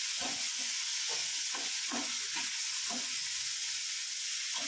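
Onions, tomatoes and green chillies sizzling in oil in a stainless steel kadhai, with a steady hiss, while a steel spatula stirs them, scraping and knocking against the pan several times.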